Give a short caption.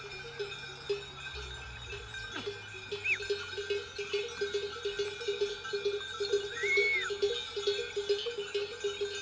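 Bells on a flock of sheep and goats clinking steadily as the animals move.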